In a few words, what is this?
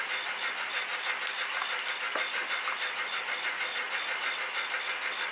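machine hum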